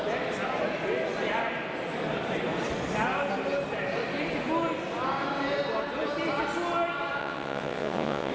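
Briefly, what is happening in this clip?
Several voices talking and calling out over one another in a large sports hall, with no single speaker standing out.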